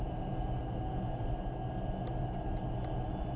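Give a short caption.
Air Tractor 802's turboprop engine running steadily on the ground, heard inside the cockpit: a dense low drone with a steady high whine over it.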